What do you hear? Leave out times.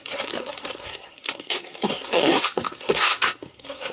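A cardboard mailing box being torn open by hand.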